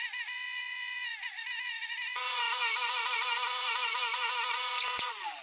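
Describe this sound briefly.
Ryobi 370 W bench grinder-sander running while steel feet are sanded on its belt, its pitch dipping and wobbling under load.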